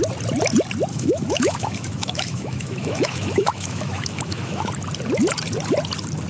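Bubbles gurgling in water: many short rising bloops at irregular intervals, with small clicks over a steady low hum.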